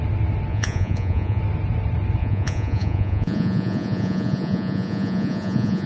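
A steady background hum with a few held tones, which changes abruptly just past halfway, and two light clinks of a spoon against a small ceramic dish in the first half.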